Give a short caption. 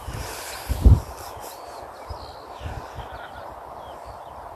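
Wind gusting on a phone microphone outdoors.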